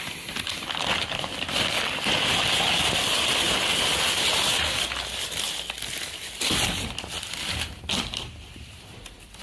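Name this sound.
plastic bag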